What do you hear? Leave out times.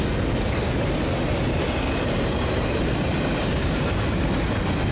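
Steel wheels of a CSX double-stack container train's well cars rolling past at speed: a steady, loud rumble and clatter on the rails with a few sharp clicks along the way.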